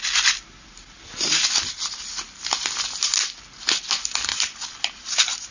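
Plastic sachet of Kneipp bath crystals crinkling as it is handled and turned over in the hands, in a string of short, irregular rustles.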